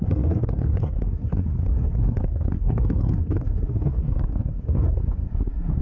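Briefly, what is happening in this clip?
Classic Mercedes-Benz car driving.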